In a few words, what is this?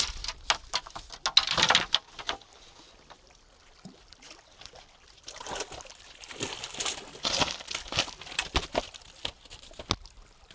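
water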